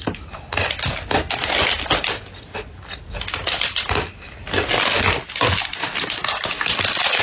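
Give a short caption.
Crunchy coated biscuit sticks being bitten and chewed close to the microphone, in scattered short crackling bursts, mixed with crinkling of the snack packaging.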